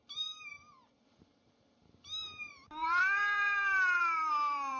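Cat meowing: two short, high meows, then a long, lower-pitched drawn-out meow that rises slightly and slowly falls away.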